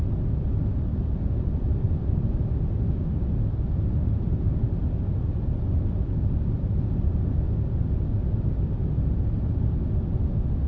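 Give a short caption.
Air conditioner running: a steady, low-pitched rushing noise, even in pitch and level throughout.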